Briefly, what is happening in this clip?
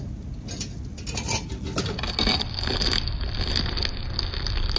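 Light handling sounds: a few scattered small clicks and knocks with soft rustling.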